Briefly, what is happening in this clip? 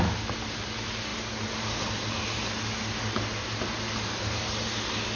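Wooden spatula stirring a dry keema, potato, cauliflower and pea curry in a wok, over a soft steady sizzle of frying on low heat. Four short runs of sharp knocks, two to four at a time, as the spatula strikes the pan.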